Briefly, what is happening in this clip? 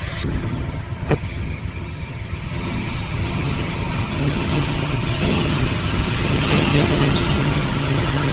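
Kitten purring close to the microphone: a steady low rumble that grows louder as the phone nears the cat.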